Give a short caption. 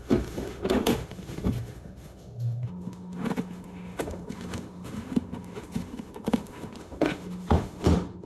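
Cardboard shipping box being cut open and handled: scattered clicks, knocks and scrapes of a metal cutting tool and hands on the cardboard and tape.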